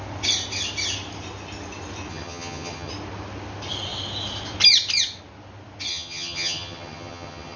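Baby Alexandrine parakeets chirping and squawking in short clusters of harsh, high calls; the loudest squawk comes about five seconds in. A low steady hum runs underneath.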